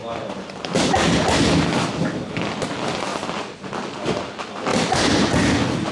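Boxing gloves punching a hanging heavy bag in two quick combinations of several hard strikes each, about half a second in and again about four and a half seconds in.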